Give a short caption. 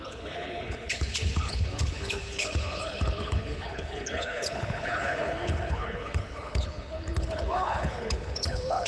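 Several basketballs bouncing on a hardwood court, with frequent, irregular dribbles and thuds as players dribble, pass and shoot. It sounds like a large, largely empty arena, with indistinct voices mixed in.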